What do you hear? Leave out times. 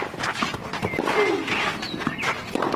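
Tennis rally on a clay court.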